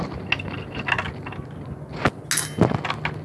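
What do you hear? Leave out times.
Small irregular clicks and taps of a Phillips screwdriver backing out the row of small screws along the bottom edge of an all-in-one PC, with the loose screws handled one at a time.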